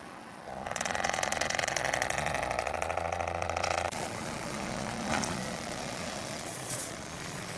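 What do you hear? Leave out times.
Heavy lorries running past on a lane.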